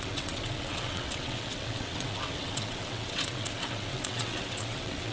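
Light, irregular clicks of hands and a screwdriver working a stainless hose clamp on braided vinyl hose, over a steady low mechanical hum.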